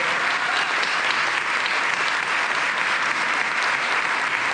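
A roomful of people applauding, steady and even.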